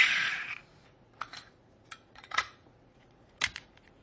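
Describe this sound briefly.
Workbench handling of an RC truck.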